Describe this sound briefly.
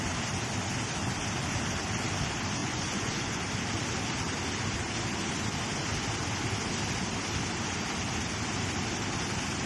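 Muddy flash-flood torrent rushing and churning around a wooden footbridge: a loud, steady rush of water.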